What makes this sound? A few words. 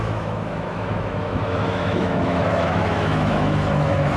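motorcycle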